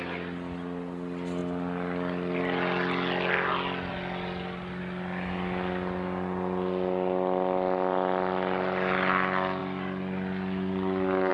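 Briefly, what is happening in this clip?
Pitts Special aerobatic biplane flying overhead, its piston engine and propeller droning with a pitch that rises and falls through the manoeuvres.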